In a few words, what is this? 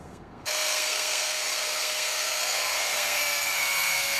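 angle grinder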